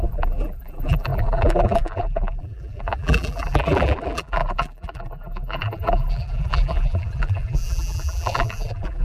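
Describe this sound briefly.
Scuba diver breathing through a regulator underwater.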